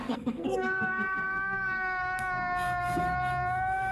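One long, steady, high-pitched wailing note, held for about three seconds, with a brief lower rising sound near the end.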